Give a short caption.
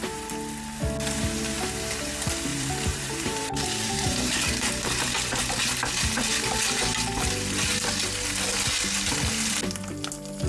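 Seasoned ground pork frying in a pan, sizzling steadily.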